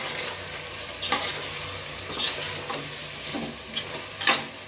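A spoon stirring chicken and spice masala in a stainless steel pressure cooker pan over a steady frying sizzle. A few short scrapes of the spoon against the pan stand out, the loudest near the end.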